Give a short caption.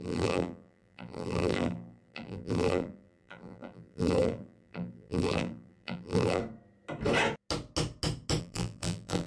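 Flat hand file scraping in strokes.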